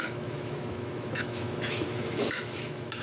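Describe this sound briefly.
Metal spoon scraping and clinking against a plate of rice while eating, about ten short strokes spread unevenly, over a steady background hum.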